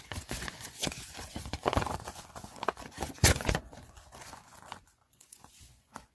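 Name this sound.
packaging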